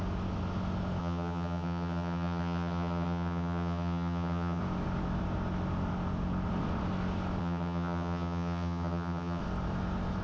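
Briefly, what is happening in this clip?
Motor scooter engine running at a steady speed while riding, an even drone that holds the same pitch throughout.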